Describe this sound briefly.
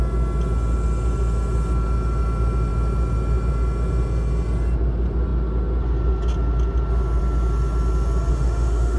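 Kubota skid steer's diesel engine running steadily under the cab, with a steady high whine over it, as the loader arms lift a pallet on the forks.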